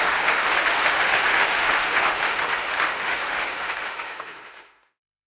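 Audience applauding, a dense patter of many hands clapping that fades away about four and a half seconds in and then stops dead.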